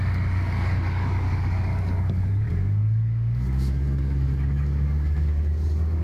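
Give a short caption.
Car engine running, heard from inside the cabin as the car drives on a wet road, its pitch shifting up and down several times.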